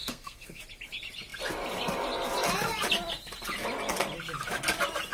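Chickens, white roosters among them, flapping their wings and moving about, with short calls in between.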